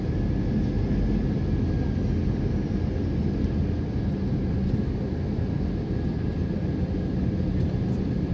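Steady rumble of an airliner's engines and rushing air, heard from inside the passenger cabin in flight, with a faint steady high whine running through it.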